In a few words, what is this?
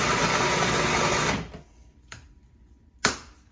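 food processor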